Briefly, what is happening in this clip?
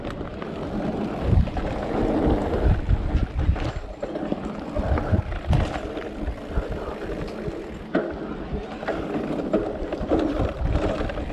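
Trail noise from a Giant Reign E+ electric mountain bike ridden down a dirt and leaf-covered forest trail: tyres rolling over the ground, with frequent knocks and rattles from the bike over bumps, and wind on the microphone.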